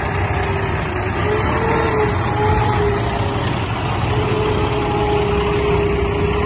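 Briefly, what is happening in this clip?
A 15.0-litre inline-six diesel engine in a semi tractor idling steadily.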